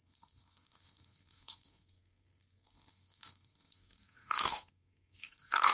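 Cola Pop Rocks popping candy crackling in a mouth held right up to the microphone: stretches of rapid tiny pops and fizzing, with two louder bursts near the end.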